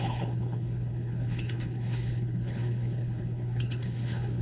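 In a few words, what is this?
remote control buttons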